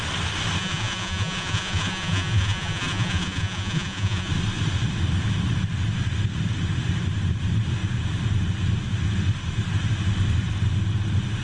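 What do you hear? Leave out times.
Twin piston engines and propellers of a Cessna 303 Crusader running steadily on a landing approach.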